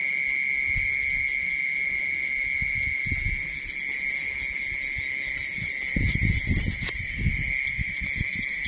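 Field insects trilling in one steady, unbroken high tone, with fainter pulsing chirps above it. A few low thuds and rustles come in from about five and a half seconds in.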